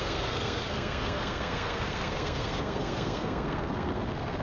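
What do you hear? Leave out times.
Go-kart engine running as the kart is driven on the track, with heavy wind buffeting on the microphone. The engine's pitch wavers faintly as the revs change.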